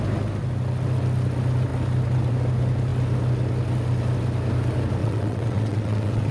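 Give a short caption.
Avro Lancaster bomber's Merlin V12 piston engines running at idle on the ground.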